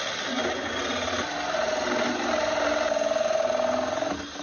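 Handheld cordless power tool running under load on the pipe fitting at the base of a well pressure tank. It grows louder and then stops abruptly near the end.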